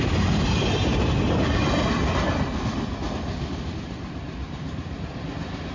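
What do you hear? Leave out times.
Florida East Coast Railway freight train's intermodal cars rolling past close by: a steady rumble and clatter of wheels over the rails, with a faint whine of wheel squeal.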